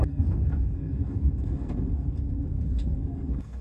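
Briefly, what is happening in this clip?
KTX high-speed train rumbling low as it comes to a stop, heard from the vestibule by the doors.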